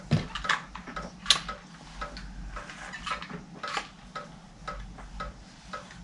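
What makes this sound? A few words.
ticking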